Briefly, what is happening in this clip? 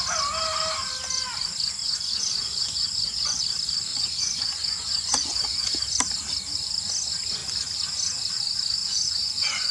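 A steady, pulsing chorus of insects.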